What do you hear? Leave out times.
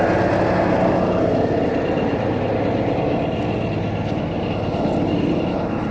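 John Deere 445 garden tractor's liquid-cooled V-twin engine running steadily under load with the mower deck engaged, cutting wet, tall grass. Its sound dips briefly a few times before picking back up.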